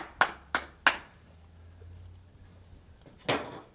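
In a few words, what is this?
clapping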